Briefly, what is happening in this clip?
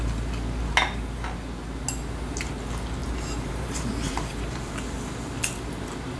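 Eating at the table.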